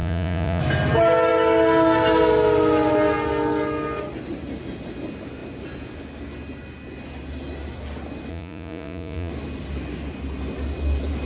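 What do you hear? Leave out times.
Diesel freight locomotive sounding its horn, a chord of several notes.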